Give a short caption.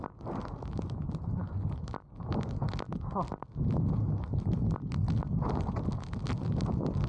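Skis turning through deep powder snow: a muffled rush with irregular knocks and wind buffeting the microphone.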